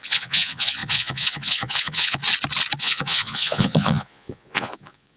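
Rapid squirts of water from a hand spray bottle onto a freshly dug agate rock to rinse it off, about five squirts a second for some four seconds, with one last squirt a little later.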